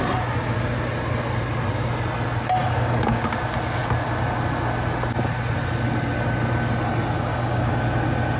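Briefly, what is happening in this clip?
Kitchen handling sounds: scattered knocks, clicks and scrapes of cookware and utensils over a steady low hum.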